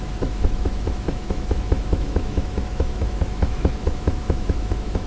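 A low steady hum with faint, quick, regular ticking, about five ticks a second.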